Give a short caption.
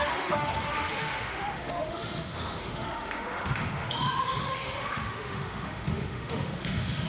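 Basketball game sound in a large echoing gym: a ball bouncing on the hardwood floor under overlapping shouting voices of players and spectators.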